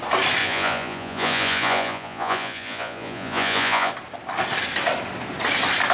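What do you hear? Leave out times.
Hand loom being worked at a steady pace.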